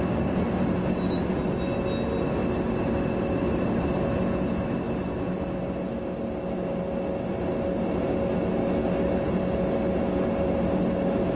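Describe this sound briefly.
English Electric Class 40 and Class 20 diesel locomotives running past close alongside. Their engines give a steady drone with a thin high whistle above it, the turbocharger whistle that earned Class 40s the nickname 'Whistlers'.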